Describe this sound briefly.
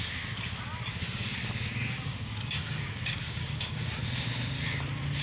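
Distant GMCU-15 diesel-electric locomotive's engine, a low steady rumble of a train approaching the crossing, with a few faint clicks.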